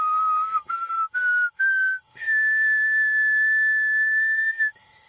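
Whistling: a held note, then three short notes each a little higher, then a long high note held for about two and a half seconds that cuts off suddenly.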